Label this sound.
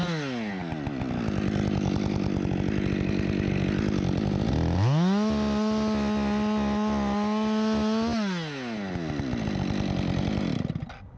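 chainsaw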